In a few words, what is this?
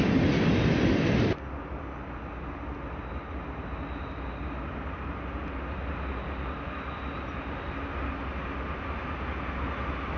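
freight train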